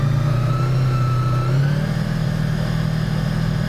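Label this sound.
motorcycle engine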